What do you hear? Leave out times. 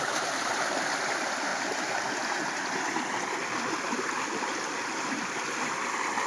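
Swollen monsoon stream water rushing and foaming as it pours through a concrete channel into a hand-held push net, a steady torrent.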